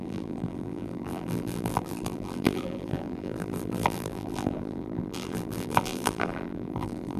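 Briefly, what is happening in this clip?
Kitchen knife slicing a cucumber on a wooden cutting board: scattered soft cuts and taps of the blade against the board, over a faint steady hum.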